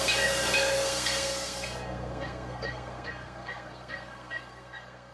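A locomotive bell ringing steadily, about two and a half strokes a second, over a loud hiss that cuts off about two seconds in. The bell carries on, growing fainter.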